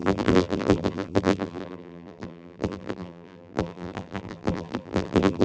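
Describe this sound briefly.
Fireworks display.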